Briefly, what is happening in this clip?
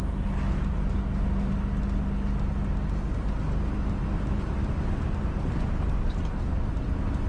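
Steady engine drone and road noise inside a heavy truck's cab while driving.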